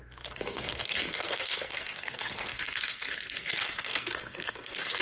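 Foil trading-card pack wrapper crinkling on and off as it is handled and opened by hand, loudest about one and a half seconds in.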